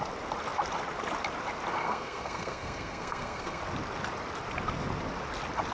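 Floodwater sloshing and splashing steadily around a bicycle being ridden through it, with a couple of sharp splashes or clicks about half a second in.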